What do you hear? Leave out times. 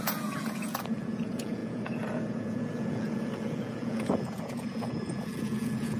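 A machine running steadily: an even low hum with a few sharp clicks scattered through it.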